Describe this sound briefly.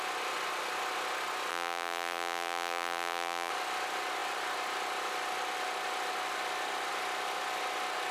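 Portable generator running steadily and loudly, a constant engine drone with a steady hum and no change in speed.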